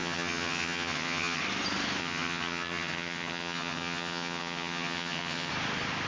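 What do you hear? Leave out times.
Homemade ride-on mower's 14.5 hp Briggs & Stratton OHV engine running steadily out of sight.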